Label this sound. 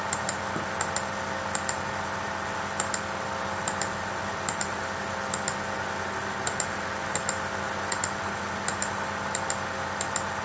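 computer mouse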